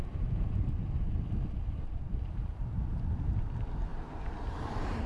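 Wind rumbling on the microphone of a camera on a moving mountain bike; about four and a half seconds in, a car coming the other way passes close by, a brief rising and falling rush of engine and tyre noise.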